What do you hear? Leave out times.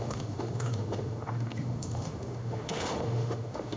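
Close-miked eating: fingers mixing rice and fish curry on a metal plate, and mouth chewing, with many small sharp clicks and crackles.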